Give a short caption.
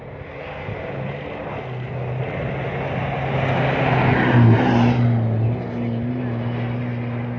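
Rally jeep driving fast toward the listener along a sandy dirt track.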